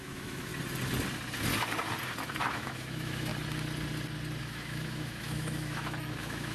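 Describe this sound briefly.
Small car on studded winter tyres driving on ice.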